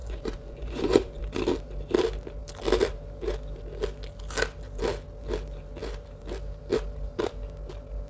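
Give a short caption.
A person biting and chewing crunchy food close to the microphone.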